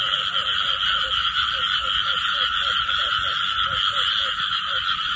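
Frogs calling in a flooded rice paddy: a dense, steady chorus with one short call repeated about three times a second.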